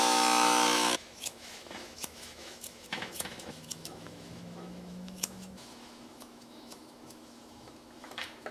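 Electric dog-grooming clippers humming steadily, then cut off abruptly about half a second in. After that, steel grooming shears snip a scattering of short sharp cuts as the long fur around a dog's paw is trimmed.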